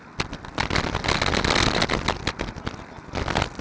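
Riding noise picked up by a camera on a moving road bicycle: a dense crackling rattle with sharp knocks, loudest for about a second and a half starting about a second in.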